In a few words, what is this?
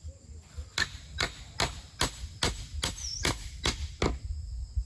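hammer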